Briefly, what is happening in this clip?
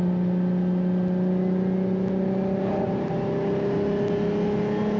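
Single-turbo Nissan 350Z's 3.5-litre V6 heard from inside the cabin under steady throttle.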